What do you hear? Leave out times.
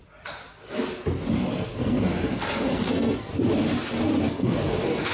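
Mini paint roller with a glossing sleeve rolled back and forth over a panelled door, a rhythmic wet rubbing hiss as the paint goes on. The roller turns smoothly on its repaired arm.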